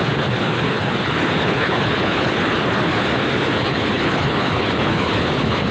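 Fast, muddy river floodwater rushing and churning, a loud steady rush of water.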